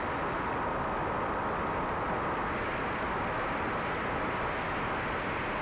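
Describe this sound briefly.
Onboard audio of a Ritewing Mini Drak FPV flying wing in flight: loud, steady wind rush over the airframe with the electric motor and propeller whining underneath, its pitch shifting up and down a few times with the throttle.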